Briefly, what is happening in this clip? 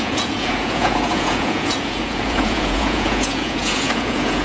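Match factory machines running with a steady mechanical clatter and rapid small clicks.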